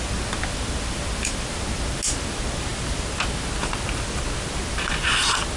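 Folding knife handled: a sharp metallic snap as it opens, with a few lighter clicks around it, then about half a second of paper crackling near the end.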